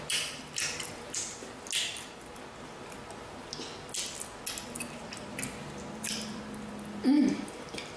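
Close-miked eating: sharp, wet mouth clicks and smacks while chewing pasta, spaced irregularly, with a fork clicking in a plastic takeout bowl. A brief voiced 'mm' comes about seven seconds in.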